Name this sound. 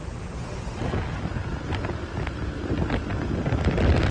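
vehicle engine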